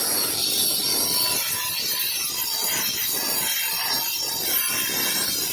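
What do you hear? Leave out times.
Handheld angle grinder running with its disc pressed against the edge of a granite stair tread, grinding the molded edge profile: a continuous high-pitched grinding screech.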